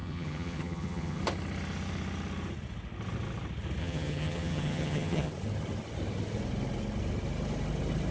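Small engine of a Bliss Surrey curved-dash replica car running as it drives along a street, its steady low note under road and wind noise. A brief sharp sound cuts through it a little under one and a half seconds in.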